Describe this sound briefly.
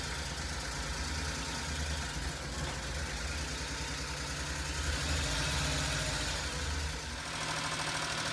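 The 1993 Suzuki Carry's small three-cylinder engine idling steadily.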